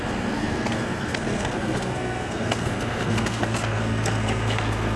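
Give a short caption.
Dodge Ram 2500's 12-valve Cummins inline-six turbo-diesel pulling under load while hauling a heavy bulldozer, heard from inside the cab with road noise.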